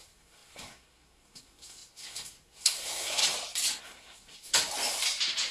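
A metal tape measure being pulled out along a door frame, its blade rattling and scraping in two pulls of about a second each, about two and a half seconds in and again about four and a half seconds in, with a sharper click near the end.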